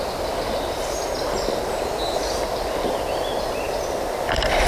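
Steady outdoor streamside background hush with a few faint bird chirps, then a brief burst of rustling and clicking about four and a half seconds in.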